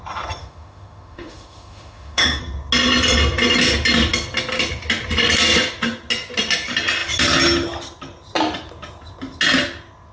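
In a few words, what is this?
metal parts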